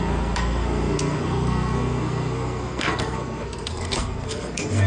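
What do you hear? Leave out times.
Hilson 95T10 heavy-duty belt-driven sewing machine. It first runs in short, uneven spurts with a few clicks while the cloth is set under the presser foot.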